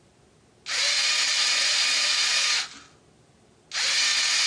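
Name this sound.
toy motor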